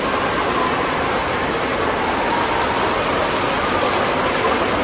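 Steady rushing and splashing of water in an indoor water park's wave pool and floor fountain jets.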